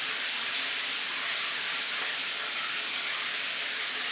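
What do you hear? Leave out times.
A shower running: water spraying down steadily onto a tiled shower stall, an even hiss with a few light ticks of drops.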